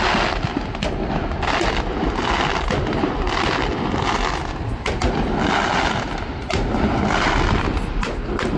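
Distant fireworks display: a string of sharp bangs, roughly one every second, mixed with several bursts of crackling.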